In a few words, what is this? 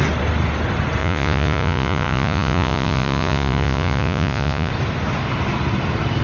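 level crossing alarm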